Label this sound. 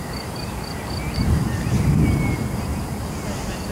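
insect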